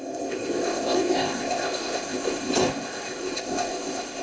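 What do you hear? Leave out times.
Tricity Bendix AW1053 washing machine filling for its pre-wash, a steady hum of several even tones.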